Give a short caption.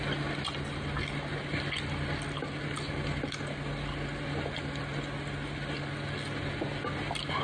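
Eating by hand: fingers squishing and pinching off soft dough swallow, dipping it in soup, with scattered small wet clicks and mouth smacks. A steady low hum runs underneath.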